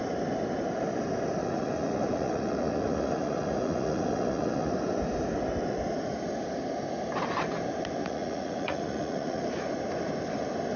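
Iwatani cassette gas burner running under a wire grill, a steady low rumble of the flame. Three short sharp clicks come about seven and a half to nine seconds in.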